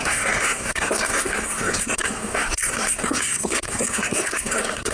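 Close-up chewing and wet mouth smacks of a person eating rice and curry by hand, with soft squishing of rice mixed with the fingers; irregular clicks and smacks throughout.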